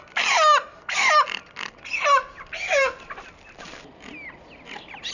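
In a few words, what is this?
chicken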